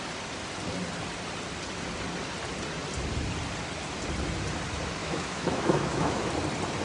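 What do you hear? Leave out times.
Heavy rain falling steadily.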